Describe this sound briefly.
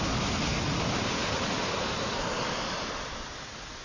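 Rough ocean surf breaking on a sandy beach.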